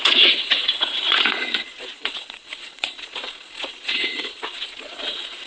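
Leaves and twigs rustling and crackling as someone pushes through dense undergrowth, busier in the first two seconds, then sparse faint crackles.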